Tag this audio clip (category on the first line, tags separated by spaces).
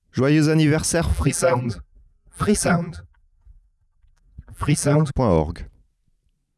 Speech > Solo speech
2025 20s France FR-AV2 freesound20 French male multi-take Shure SM58 Tascam